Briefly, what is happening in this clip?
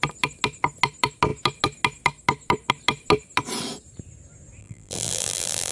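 Kitchen knife chopping a peeled tomato on a wooden cutting board.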